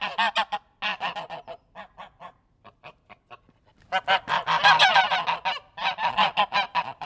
Langel, Köln, Deutschland - Gänse / Goose
Laute Gänse.
Loud Goose.
Cologne, Germany, 3 March, 15:30